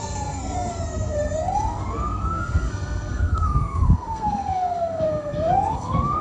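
A siren wailing, its single tone rising quickly and falling slowly in a steady cycle of about four seconds.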